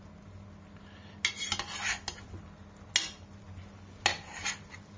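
Metal ladle scraping and clinking against the sides of a stainless steel pressure-cooker pot while stirring pork and leeks. There are several short scrapes and knocks, the first about one and a half seconds in, over a steady low hum.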